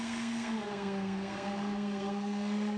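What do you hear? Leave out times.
A machine's motor running steadily with a loud hum.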